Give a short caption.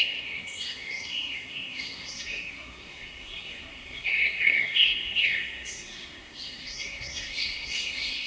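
Birds chirping and singing.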